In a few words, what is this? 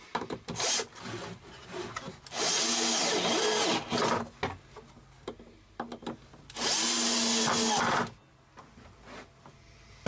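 cordless drill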